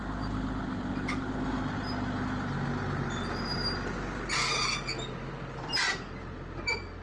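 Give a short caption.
New Holland tractor's diesel engine running as it pulls a loaded tipping trailer past and away.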